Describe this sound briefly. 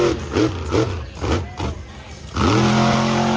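Dirt Crew monster truck's engine revving in several short bursts.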